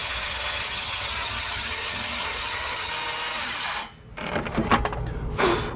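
Makita 40V XGT cordless circular saw cutting through a stack of framing lumber, a steady noise that cuts off suddenly about four seconds in. A few short knocks follow.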